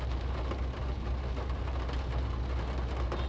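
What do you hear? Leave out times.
Rain pattering steadily on a car's windshield and roof, heard from inside the cabin over a constant low rumble from the car and surrounding traffic.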